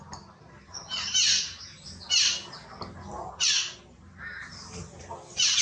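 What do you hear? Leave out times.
Baby long-tailed macaque screaming in distress.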